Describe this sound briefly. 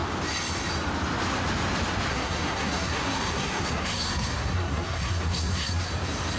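Freight train of tank cars rolling past close by: a steady rumble of steel wheels on the rails.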